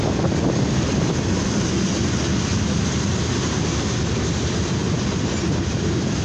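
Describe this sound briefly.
Freight cars, a tank car and covered hoppers, rolling past: a steady rumble and rattle of steel wheels on the rails.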